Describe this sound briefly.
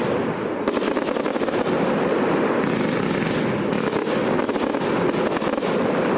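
Professional fireworks display: many shells and effects bursting in rapid, overlapping succession, forming a loud, continuous barrage.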